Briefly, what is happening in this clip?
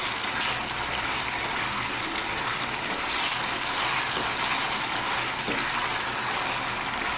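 Chicken curry boiling hard in a pan over a full gas flame: a steady bubbling and sizzling as its liquid cooks down.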